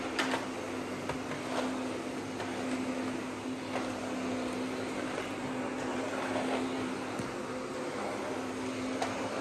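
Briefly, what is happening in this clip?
Canister vacuum cleaner running steadily as its floor head is pushed over rugs and laminate flooring, a steady motor hum with a few light knocks of the head against edges.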